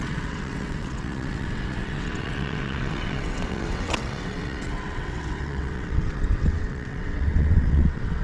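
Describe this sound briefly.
Street traffic, with vehicle engines running.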